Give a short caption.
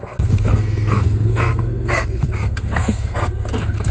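Rottweilers playing together in snow, panting, with a few short dog vocal sounds.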